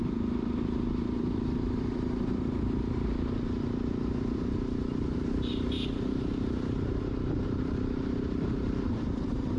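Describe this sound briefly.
Motorcycle engine running at a steady speed while riding, a constant drone over a dense low noise of wind and road.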